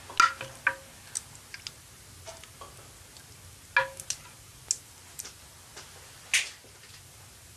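Wooden spoon knocking against the sides and bottom of a glass dish while stirring milk and jelly cubes: scattered clicks, two louder knocks with a short ring from the glass, and a softer wet sound near the end.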